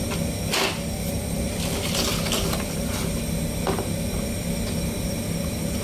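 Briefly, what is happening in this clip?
Plastic toy dump trucks being handled.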